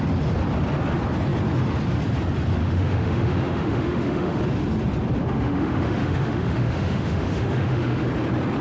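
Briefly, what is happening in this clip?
Container freight train passing close by.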